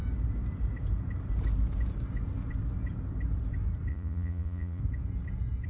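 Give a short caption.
Car cabin rumble of engine and tyres while driving.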